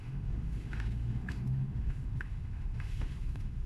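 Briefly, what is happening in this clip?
Car driving over a rough dirt track, heard from inside the cabin: a steady low rumble of engine and tyres.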